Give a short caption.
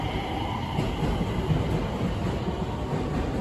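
JR West 225 and 223 series electric train pulling away from the platform.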